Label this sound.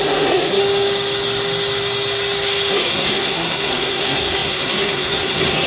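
orbital sander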